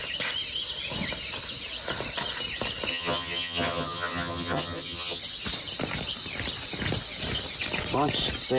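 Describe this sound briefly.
Insects chirring steadily at a high pitch.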